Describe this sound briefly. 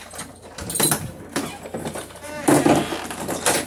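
Scattered knocks and clatter of hand tools being handled while someone looks for a pair of needle-nose pliers.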